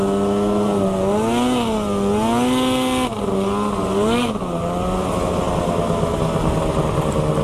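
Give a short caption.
Snowmobile engine run hard at high revs, its pitch rising and falling again and again as the throttle is worked while the sled crosses broken ice and open water.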